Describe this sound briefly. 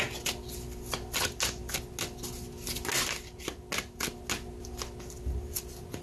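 A tarot deck being shuffled by hand.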